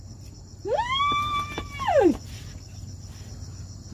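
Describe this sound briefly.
Steady high-pitched insect chorus throughout, with scattered clicks and knocks.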